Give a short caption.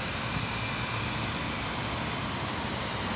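Steady noise of nearby road traffic, a continuous hum with no single vehicle standing out.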